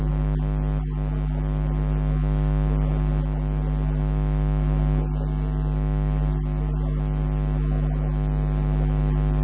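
Loud, steady electrical mains hum with a buzz, unchanging throughout. It is a fault in the audio recording rather than a sound in the room, and it covers the track.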